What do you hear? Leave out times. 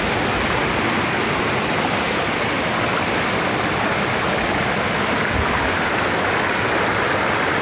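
Shallow rocky stream running over stones and small cascades: a steady rush of water.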